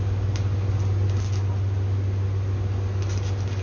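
Stick (arc) welding on an empty steel freon cylinder: the electrode arc crackles and sputters in short spurts as it is struck, briefly about half a second in, then for a moment around a second and a half, and longer near the end. Under it runs a steady low hum from the welding machine.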